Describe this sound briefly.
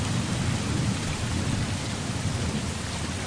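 Heavy rain falling steadily, with low rolling thunder rumbling underneath and swelling and easing in waves.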